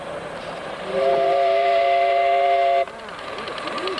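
Whistle of a miniature live steam locomotive: one blast of about two seconds, several notes sounding together as a chord, cut off sharply, over a soft hiss of steam.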